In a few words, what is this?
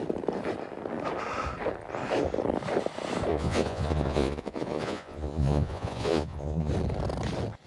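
footsteps in snow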